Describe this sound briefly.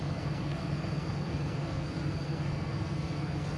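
Cat 320D excavator's diesel engine running steadily, a constant low hum with no change in speed.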